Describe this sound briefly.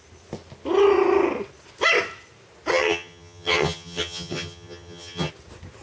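Young puppies barking.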